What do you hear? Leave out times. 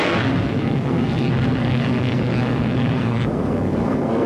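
Aircraft engines rising and falling in pitch as fighters dive and climb, broken by about four long bursts of machine-gun fire, on a 1940s film soundtrack.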